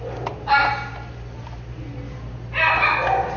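Dogs in kennels barking: one bark about half a second in and a run of barks near the end, over a steady low hum.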